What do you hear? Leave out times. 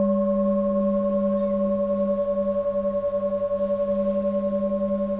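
Five-metal singing bowl, 17.5 cm across, ringing with a low tone near G (about 189 Hz) and clear higher overtones, the low tone pulsing as it swells and fades.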